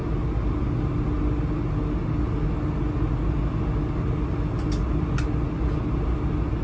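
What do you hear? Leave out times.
Cabin noise inside an Airbus A220-300 in flight: the steady roar of its Pratt & Whitney PW1500G geared turbofan engines and the airflow.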